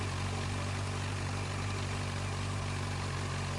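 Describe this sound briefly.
Motor vehicle engine running steadily while driving along a sandy dirt track.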